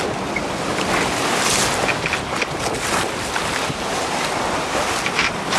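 Sailing yacht moving under sail through open sea: water rushing and splashing along the hull in surges, with wind buffeting the microphone.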